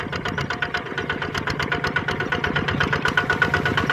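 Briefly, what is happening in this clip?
Single-cylinder diesel engine of a Kubota RT-series walking tractor chugging steadily with rapid, even firing pulses while working a field.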